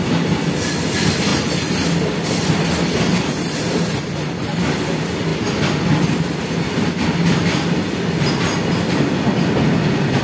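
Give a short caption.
Covered freight wagons of a long goods train rolling past on the track: a steady rumble with wheels clattering over the rail joints.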